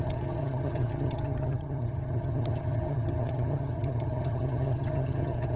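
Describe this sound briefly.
Steady rumble of riding a bicycle on a wet road, heard through a bike-mounted camera: wind on the microphone and tyre noise.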